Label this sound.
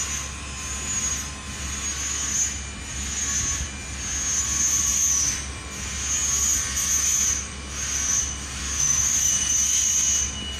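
hiss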